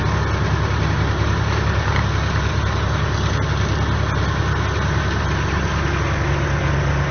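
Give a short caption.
Engine-driven Foley Belsaw M-14 circle sawmill running steadily with its blade spinning.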